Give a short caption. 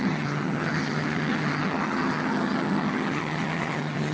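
Several 250-class motocross dirt bikes racing together, their engines revving up and down over one another without a break.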